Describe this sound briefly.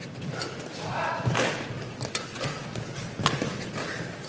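Badminton rally.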